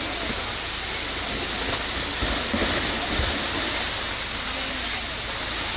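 Tiger plunging into a pool after a floating ball: a few water splashes about two to three seconds in, faint and heard from a distance, over a steady outdoor background.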